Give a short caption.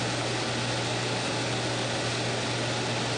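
Sansei 150 W laser cutting and engraving machine running as it cuts EVA foam: a steady machine whir with a low hum, without pauses.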